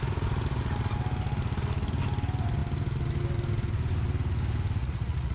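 A vehicle engine running steadily, a loud, continuous low rumble.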